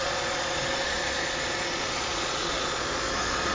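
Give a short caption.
iRobot Roomba 530 robot vacuum running.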